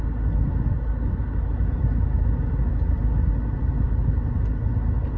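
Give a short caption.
Steady low rumble of the SEAT Ateca's 2.0 TSI turbocharged four-cylinder petrol engine idling with the car in reverse, heard from inside the cabin.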